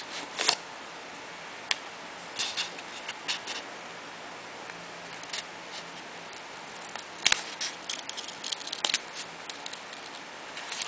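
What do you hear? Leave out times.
Scissors snipping through paper, with the paper rustling and crinkling as it is handled, in short irregular bursts.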